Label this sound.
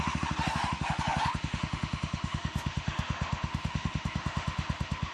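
lawnmower engine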